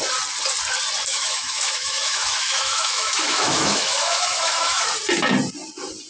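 Potato and aubergine curry sizzling and bubbling in a non-stick wok after a splash of water, with a plastic spatula scraping and knocking against the pan. Near the end there is a louder clatter as a glass lid is set on the wok.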